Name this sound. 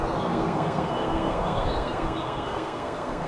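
bird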